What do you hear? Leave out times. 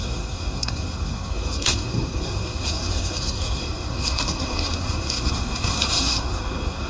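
A hand handling the twigs and leaves of a young apple tree.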